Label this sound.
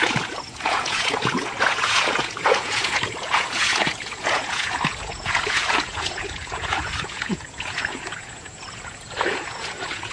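water splashing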